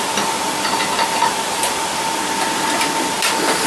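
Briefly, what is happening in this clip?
Screwdriver tip clicking and scraping on a small screw head while the screw is turned down to clamp an earth wire under a washer: irregular light ticks.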